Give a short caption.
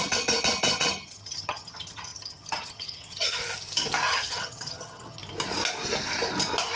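Metal slotted spoon scraping and stirring lumps of ghee melting in a steel pot.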